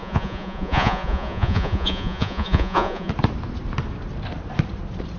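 Basketball bouncing on an outdoor asphalt court, irregular dribbling thuds mixed with players' footsteps, with a short sneaker squeak just after two seconds.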